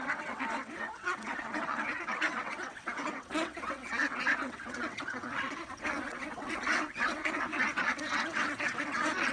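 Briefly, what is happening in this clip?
A large flock of 40-day-old ducks quacking continuously, many calls overlapping into a steady chatter.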